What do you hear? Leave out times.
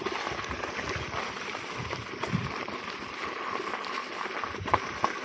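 Electric unicycle ridden over a rough, stony trail: a steady crackling, rattling noise of the tyre rolling over gravel and dirt, with frequent small knocks and clicks from the bumps.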